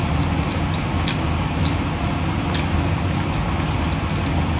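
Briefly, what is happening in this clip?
Chewing and small wet clicks of a man eating buffalo chicken wings and pulling a wing apart by hand, over a steady low hum.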